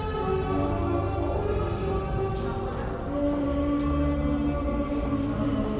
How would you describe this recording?
Walk through the underpass near Riga Central Market, passing a saxophone player. Recorded on Iphone SE.